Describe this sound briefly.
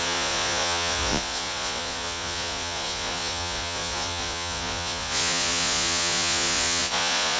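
Steady loud hiss like static or rain.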